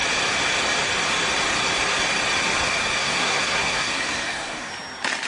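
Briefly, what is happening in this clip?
Milwaukee cordless impact driver spinning a small motor used as a generator under very light load: a loud, steady whine.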